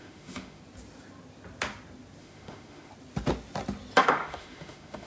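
A few soft knocks and rustles of a cardboard trading-card blaster box being picked up and handled on a wooden table: a sharp click, then a low knock and a short cluster of handling noises near the end.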